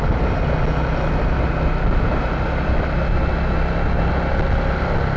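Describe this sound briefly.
Motorcycle engine running steadily on the move, with wind and road noise on the microphone.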